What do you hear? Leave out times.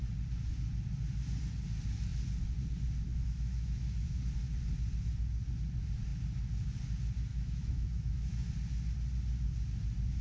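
A ferry's engine running with a steady low rumble.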